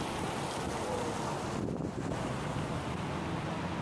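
Wind buffeting the microphone: a steady rushing noise with a stronger gust about two seconds in.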